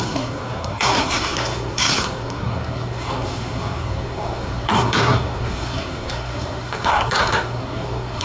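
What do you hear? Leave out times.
Kitchen clatter over a steady low hum: a handful of sharp clinks and knocks of a steel pan and utensils, spread out.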